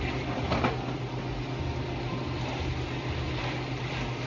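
Beef tapa sizzling as it fries in its own rendered fat in a pan, stirred with a spoon, with one brief scrape of the spoon just under a second in, over a steady low hum.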